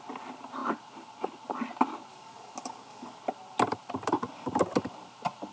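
Computer keyboard keystrokes and clicks: a few scattered single clicks, then a quick run of keystrokes about four seconds in.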